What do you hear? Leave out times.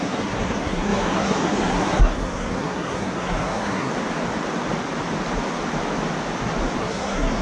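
Steady rushing of a shallow creek running over a riffle, with a couple of low thumps on the microphone.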